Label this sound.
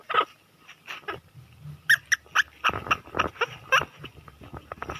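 monkey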